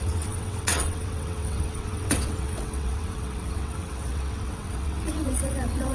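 A few sharp clicks, the loudest about a second in and another a little past two seconds, over a steady low hum; a woman's voice begins near the end.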